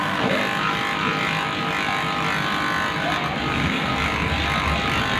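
Cordless electric dog clipper running steadily with a machine hum as it shaves matted coat off a Shih Tzu's hind leg.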